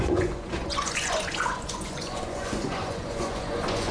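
Water sloshing and splashing in a plastic tub as a gloved hand rinses a rusty steel part, washing off water-soluble rust-remover solution.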